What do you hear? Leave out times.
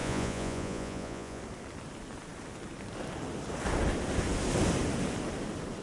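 Pacific storm surf breaking on a beach.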